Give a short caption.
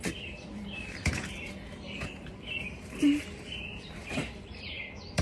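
Hammer striking a frozen plastic water bottle full of ice: several sharp knocks at irregular intervals.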